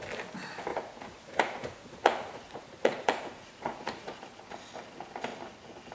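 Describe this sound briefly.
Torx screwdriver working two Torx bolts loose from under a door pull: a run of small, irregular clicks and taps, with a few sharper ones now and then.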